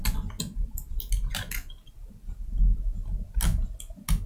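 Light clicks and taps of a thin tool working the small flex-cable connectors on a MacBook Air logic board as they are flipped open and unplugged, with a few sharper clicks near the end.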